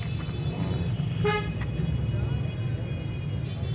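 A vehicle horn gives one short toot about one and a half seconds in, over a steady low rumble.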